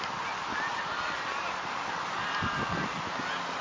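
Distant shouting from youth rugby players calling out during a ruck, heard as faint wavering cries over a steady rush of wind noise.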